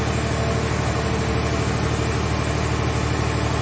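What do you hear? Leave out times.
Hydraulic machinery of a car shell baler and its grapple loader running with a steady hum.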